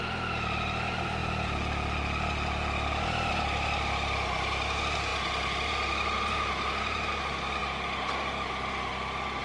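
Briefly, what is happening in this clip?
A 2015 Triumph Tiger 800 XCx's inline three-cylinder engine idling steadily.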